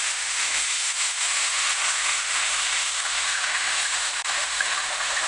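Cut potato sticks going into a frying pan of hot oil, the oil sizzling loudly and steadily as they fry.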